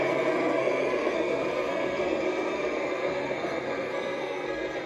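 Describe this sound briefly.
Tamiya 1/14 Mercedes-Benz Actros 1851 RC truck's onboard sound unit playing a diesel truck engine, running steadily while the model rolls slowly.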